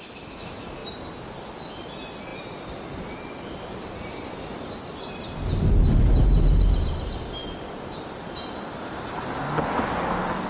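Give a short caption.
Outdoor ambience: a steady hiss with birds chirping throughout.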